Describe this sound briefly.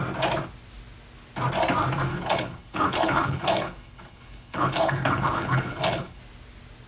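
Cricut Maker's motors whirring in short stop-start bursts as the Foil Quill head draws lettering through foil onto cardstock.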